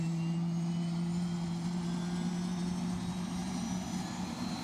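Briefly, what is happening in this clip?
Bell 206 JetRanger III's Allison 250 turboshaft engine running up after start, its turbine whine rising slowly and steadily in pitch as the main rotor gathers speed.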